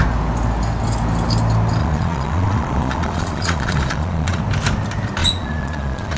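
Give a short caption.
A bunch of keys jangling and a series of small metallic clicks as a key is worked in a front-door lock, over a steady low hum.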